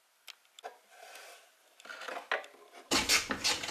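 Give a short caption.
Handsaw cutting maple.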